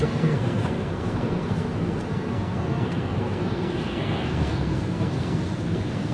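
Steady engine and road rumble heard inside a moving car's cabin, with tyre noise from a wet, slushy road.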